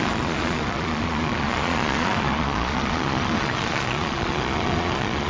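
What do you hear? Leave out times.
Road traffic from a passing police convoy: vehicle engines and tyre noise.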